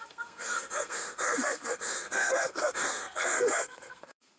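Goat giving a run of about seven short, raspy cries, each rising and falling in pitch, getting louder toward the end.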